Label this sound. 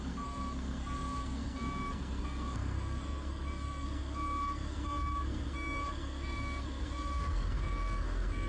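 back-up alarm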